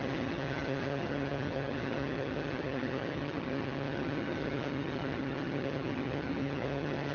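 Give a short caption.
Double-stack container train's loaded well cars rolling past, steel wheels running steadily on the rails with a faint clickety-clack.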